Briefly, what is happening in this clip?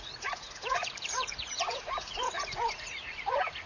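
A pack of hare-hunting hounds baying throughout, many short overlapping yelping barks, the sound of hounds working a hare's scent in the brush.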